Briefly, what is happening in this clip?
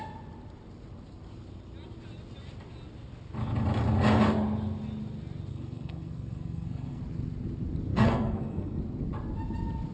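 Wind buffeting an outdoor camera microphone on the water, a steady low rumble.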